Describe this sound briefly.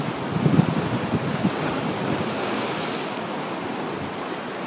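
Wind buffeting the microphone over the steady wash of ocean surf on the shore.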